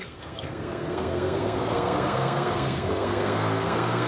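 A large vehicle engine running at raised revs: its hum swells over about the first second, then holds loud and steady, creeping slightly higher in pitch.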